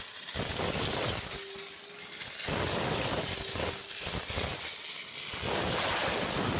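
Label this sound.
steam vacuum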